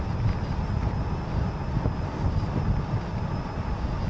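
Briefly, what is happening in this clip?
Wind rushing over a bike-mounted camera microphone, with 4-inch fat tyres rumbling on tarmac, growing steadily louder as the e-bike gathers speed.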